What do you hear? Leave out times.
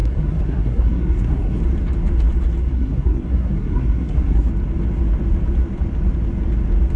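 Steady low rumble of cabin noise inside a jet airliner taxiing on the ground, the engines at idle and the wheels rolling over the concrete, with a steady hum underneath.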